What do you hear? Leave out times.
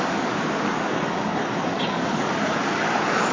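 Steady city street traffic noise: an even wash of passing vehicles with no single event standing out.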